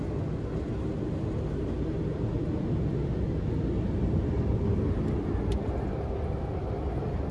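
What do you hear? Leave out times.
Water Wizard automatic car wash machine running through a wash cycle.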